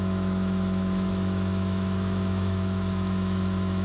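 Bangka outrigger boat's engine running under way, a loud steady drone at a constant pitch that cuts off suddenly near the end.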